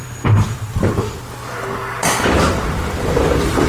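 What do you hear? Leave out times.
JR 211 series commuter train's sliding passenger doors opening at a station stop: a run of knocks and thuds with a short sharp hiss of air, over a steady low hum from the stopped train.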